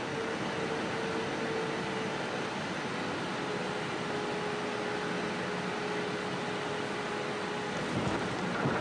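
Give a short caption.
Airliner cabin noise on a night landing.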